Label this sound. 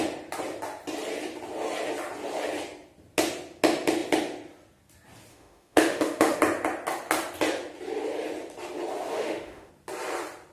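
spoon stirring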